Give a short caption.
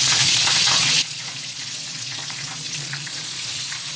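Chicken shashlik skewers frying in hot oil in a pan, sizzling and crackling.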